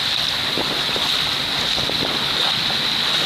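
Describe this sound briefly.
Small waves washing up onto a sandy beach and running back, a steady hiss of moving water broken by frequent small splashes and fizzes.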